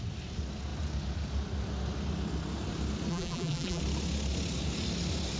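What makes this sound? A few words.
go-kart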